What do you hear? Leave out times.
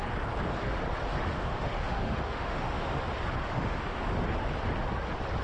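Rushing water on a water slide, a steady loud wash with wind buffeting the microphone.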